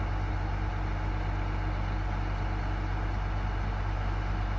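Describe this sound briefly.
Diesel engine of a Terex RT175 rough terrain crane idling steadily.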